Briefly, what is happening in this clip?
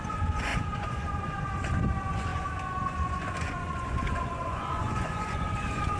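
A siren wailing.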